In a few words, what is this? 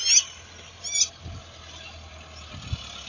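bird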